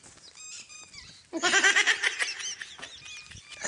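A farm animal's call, loud and wavering, about one and a half seconds in and lasting about a second, with small birds chirping faintly around it.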